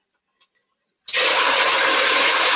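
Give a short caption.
Wet, soaked rice hitting hot oil and fried onions in a pot, sizzling.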